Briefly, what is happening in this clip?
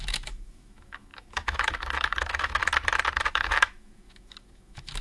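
Typing on two rubber dome keyboards in turn, three short bursts each, starting with a cheap HP rubber dome board. The other is a 1999 Unicomp Model M (58036) whose small, nearly solid domes make a louder, fuller and deeper clatter than a standard rubber dome and bottom out hard.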